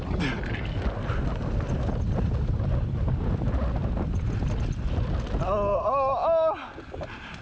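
Mountain bike rolling fast down a dirt trail: a dense rumble of tyres on dirt and the bike's rattle, with wind buffeting the microphone. Near the end there is a brief, high-pitched cry.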